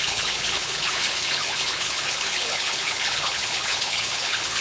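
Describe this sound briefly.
Small garden fountain: a steady trickle and splash of falling water.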